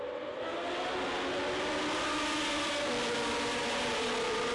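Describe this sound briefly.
Lotus 77 Formula One car's Cosworth DFV V8 racing engine accelerating. The note dips briefly.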